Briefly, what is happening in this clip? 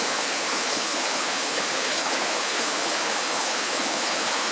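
Mountain stream rushing: a steady, even wash of running water that does not change.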